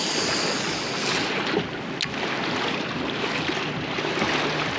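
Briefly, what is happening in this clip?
Water lapping against a kayak hull.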